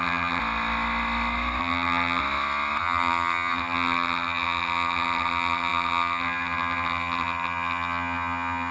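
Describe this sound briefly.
Ducati Panigale V4 motorcycle's V4 engine running hard around a circuit, its pitch repeatedly climbing under acceleration and falling away, with sudden steps in pitch at gear changes.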